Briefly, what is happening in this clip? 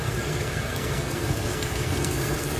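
Breaded pork cutlets deep-frying in a commercial stainless-steel fryer, the oil bubbling and sizzling over a steady low kitchen rumble.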